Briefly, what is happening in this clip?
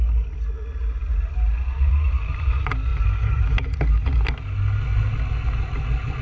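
Traxxas Stampede 2WD RC monster truck driving on concrete, heard from a camera riding on the truck: a heavy rumble from the tyres and chassis, with the electric motor's whine rising and falling as the truck speeds up and slows, and many clicks and knocks from bumps.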